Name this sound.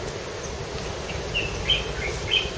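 bird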